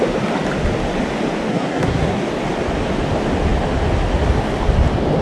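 Shallow mountain stream rushing steadily over stones, with some low wind rumble on the microphone.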